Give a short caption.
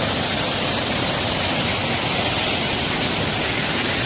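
Cascading waterfall rushing steadily down a series of rock steps, a dense even roar of falling water.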